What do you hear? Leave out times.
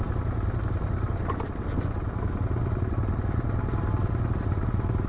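Royal Enfield 650 parallel-twin motorcycle engine running steadily while the bike is ridden along.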